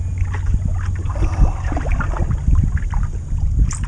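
Wind buffeting the microphone in a steady low rumble, with water lapping against a boat's hull and scattered light knocks and ticks.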